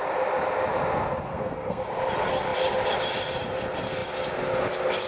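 DB class 181 electric locomotive running light past at speed. A steady whine sits over growing wheel-and-rail noise, and a dense high crackle of clicks sets in about one and a half seconds in as the locomotive draws level.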